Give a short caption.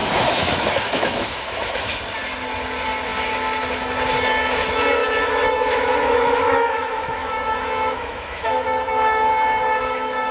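EMD WDP-4 diesel locomotive passing at speed with its train.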